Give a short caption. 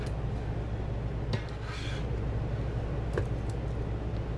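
Meat cleaver chopping through smoked sausage onto a plastic cutting board.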